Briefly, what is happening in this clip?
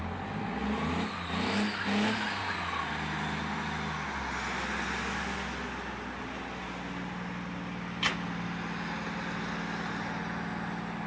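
Engines of a column of heavy military vehicles passing close by on the street.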